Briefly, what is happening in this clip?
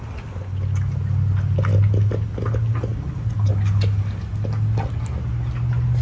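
French bulldogs eating dry kibble from bowls, crunching with scattered small clicks.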